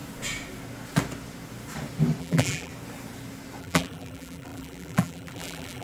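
Large balls of bread dough being patted, folded and set down by hand on a stone worktable: about five short, soft slaps and thuds, spread out, over a faint steady hum.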